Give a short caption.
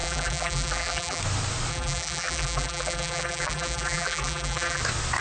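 Packaging being handled: a tape measure put back into its cardboard box among crinkling plastic bags, with scattered small clicks and crackles.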